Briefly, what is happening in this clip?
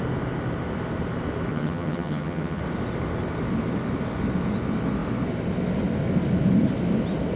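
Steady high-pitched chirring of insects.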